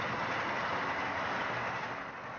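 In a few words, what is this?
train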